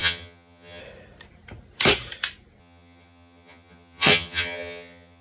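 A hand staple gun snaps three times, about two seconds apart, driving staples through the edge of a beaver pelt into a plywood board. The first two shots are each followed by a lighter click.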